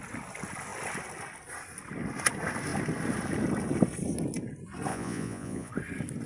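Water splashing and sloshing as children swim and wade in shallow sea water, with a single sharp click about two and a half seconds in.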